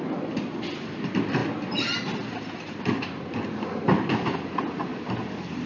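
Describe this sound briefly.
Mack/McNeilus rear-loader garbage truck with a natural-gas (CNG) engine running while its packer works a load of recycling.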